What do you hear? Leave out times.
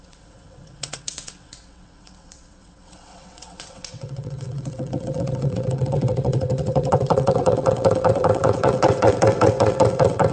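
A single wire string on a tree-branch instrument, played in fast repeated strokes.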